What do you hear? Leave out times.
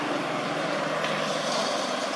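Road traffic.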